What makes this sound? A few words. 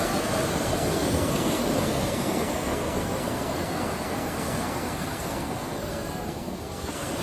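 ocean waves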